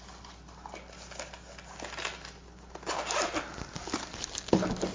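Rustling as items are handled in a cardboard box, then the zipper of a hard sunglasses case, starting about three seconds in after a quiet stretch and ending with a sharp click.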